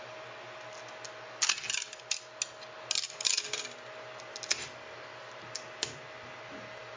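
Hard plastic 3D-printed parts clicking and clattering as they are handled and set down on the printer's build plate, in a quick cluster of knocks about one and a half seconds in and a couple of single clicks later, over a steady hum.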